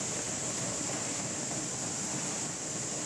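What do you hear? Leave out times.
Steady din of running food-processing machinery with a constant high-pitched hiss, unchanging throughout, and faint voices under it.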